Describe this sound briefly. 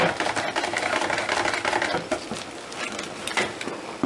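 Stick blender knocking and scraping against the inside of a plastic bucket while soap batter is stirred by hand: a run of irregular clicks and taps.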